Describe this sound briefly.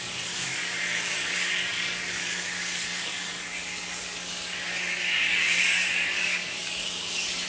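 Pressure washer running with a steady hum while its foam cannon sprays alkaline soap foam onto an RV wall.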